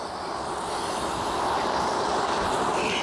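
Beehive being opened by hand: a wooden hive lid lifted off and a frame pried out with a metal hive tool, giving two brief faint scrapes, one near the start and one near the end, over a steady noisy hum that grows slowly louder.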